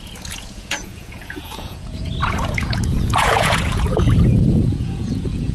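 Shallow marsh water splashing and sloshing as a person wades and works a fishing net, with a brief louder splash about three and a half seconds in.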